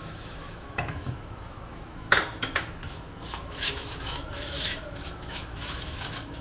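Small spice seeds being dry-roasted and stirred with a wooden spatula in a non-stick frying pan: the spatula scrapes through the seeds against the pan, with a few sharp knocks, the loudest about two and a half and four seconds in.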